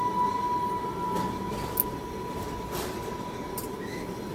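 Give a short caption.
Train rolling across a steel truss railway bridge: a steady low rumble with scattered sharp clicks.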